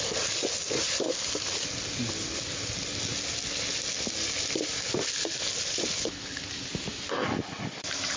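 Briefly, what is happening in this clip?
Chopped capsicum, onion and grated carrot sizzling in hot oil in a metal pan, with short knocks and scrapes of a wooden spatula stirring against the pan. The sizzle gets louder and softer in a few stretches.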